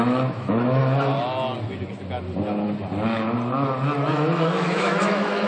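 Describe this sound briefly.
Competition car's engine revving up and down over and over, rising in pitch under acceleration and dropping off under braking, as it is driven hard through a tight timed course.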